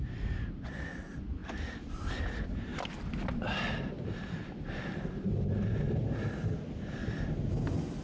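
Heavy, quick breathing of a climber hauling up a rock scramble, close to the microphone, with a couple of sharp scrapes or knocks about two and a half seconds in.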